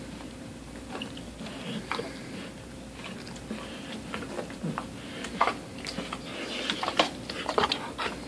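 A dog chewing something, its teeth making irregular sharp clicks that come thicker and louder in the second half.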